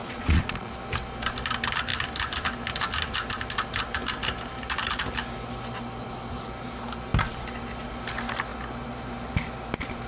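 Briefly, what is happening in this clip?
Typing on a Monstargear MK16BT mechanical keyboard with Cherry MX switches.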